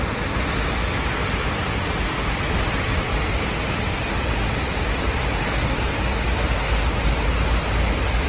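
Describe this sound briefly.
Heavy storm rain driven by strong wind: a steady, even rush of noise that holds at the same level throughout.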